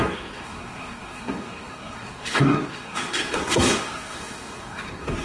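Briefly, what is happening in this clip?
A few separate knocks of wood handled on a workbench.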